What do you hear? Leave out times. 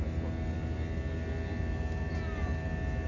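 Steady drone of an airliner's jet engines heard inside the cabin during the climb after takeoff: a deep, even hum with several steady tones running through it.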